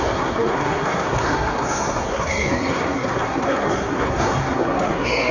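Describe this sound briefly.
Table tennis rally: the ball clicking sharply and irregularly off the bats and the table.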